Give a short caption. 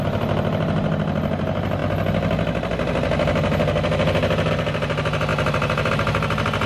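Goldoni Euro 30RS tractor's 1248 cc Lombardini two-cylinder diesel engine running while the tractor is driven, a rapid, even chug.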